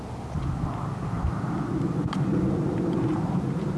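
One sharp click of a golf club striking a ball a little over two seconds in, over a steady low outdoor rumble.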